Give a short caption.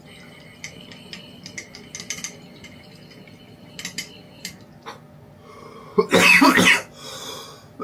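A man coughing hard in several harsh bursts after inhaling a dab of rosin from a glass dab rig.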